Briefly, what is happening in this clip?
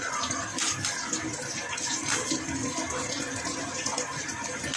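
Thin plastic wrapping rustling and crinkling as a block of tempeh is slit and peeled open with a kitchen knife, with three sharp clicks along the way.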